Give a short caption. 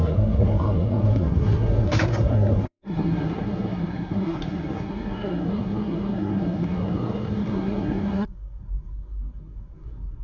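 Shop background noise with a steady tone and a couple of sharp clicks as bagged goods are handled. After a sudden cut, a Sharp microwave oven runs with a steady low hum. The hum stops abruptly, leaving a quiet room with a few faint clicks.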